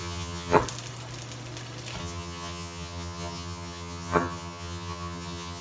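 Kitchen knife slicing through a breaded chicken breast and knocking on a wooden cutting board: three sharp knocks, about half a second in, and the loudest one near the middle, then a lighter tap near the end. A faint crackle and a steady low hum run underneath.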